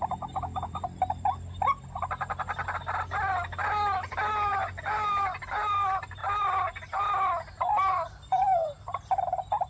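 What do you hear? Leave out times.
Rail calls repeated in bouts.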